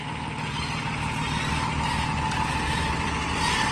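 A heavy goods truck's diesel engine running steadily close by, with a faint steady whine above the low rumble.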